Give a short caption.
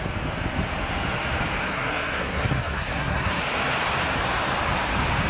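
Twin turboprop engines of a Dash 8 airliner running on the runway.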